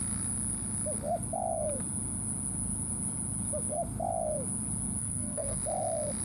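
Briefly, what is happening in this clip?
Spotted dove cooing.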